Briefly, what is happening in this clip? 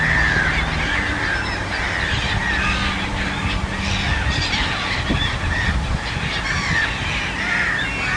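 A flock of waterbirds calling continuously, many short calls overlapping into a dense chatter.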